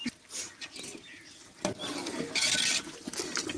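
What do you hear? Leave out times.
Potato chunks frying in spiced oil in a large aluminium pot, stirred with a long steel ladle.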